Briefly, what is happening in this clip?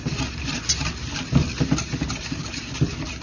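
Wire whisk beating a cream and condensed milk mixture by hand in a metal bowl: rapid, steady strokes with the wires ticking and scraping against the bowl.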